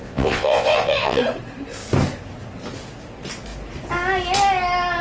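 A girl's voice making brief wordless sounds, with a short sharp sound about two seconds in, then from about four seconds a long held sung note that wavers slightly.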